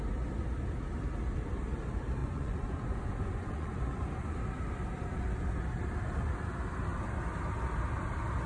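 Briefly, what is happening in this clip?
Steady road noise from inside a moving car's cabin: tyre and engine rumble, heaviest in the low end.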